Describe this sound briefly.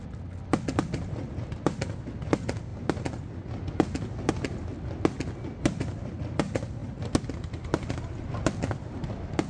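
Aerial firework shells bursting in quick succession.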